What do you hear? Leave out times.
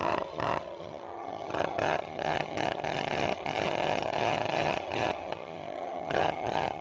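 Stihl 070 two-stroke chainsaw ripping a Kenanga log lengthwise with an Oregon crosscut chain re-filed for ripping. The engine is revved up and down over and over.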